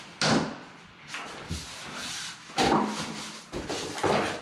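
Waterproof plank flooring being handled and fitted by hand: several sharp knocks and clacks of planks against each other and the floor, the loudest about half a second in and near three seconds, with rubbing and sliding of the planks between.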